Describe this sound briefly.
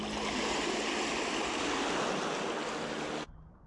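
Spinning reel being wound in, a steady whirring hum, under the rush of small waves washing on the beach.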